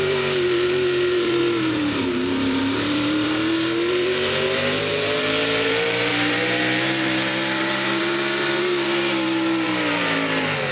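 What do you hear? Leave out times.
Chevrolet pulling truck's engine running at high revs under full load as it drags a weight-transfer sled.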